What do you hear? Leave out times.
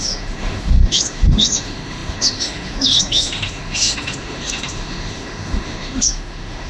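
Caged sunbird (kolibri sepah raja) calling in short, high chirps that each drop in pitch.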